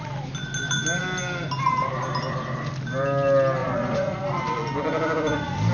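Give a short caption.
A flock of sheep bleating, many calls overlapping one another, over a steady low hum.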